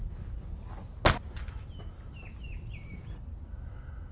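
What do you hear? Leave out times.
Marlin Model 60 semi-automatic .22 Long Rifle fired in slow single shots.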